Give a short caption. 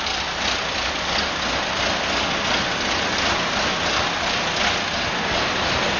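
1928 Chevrolet truck's four-cylinder engine idling steadily.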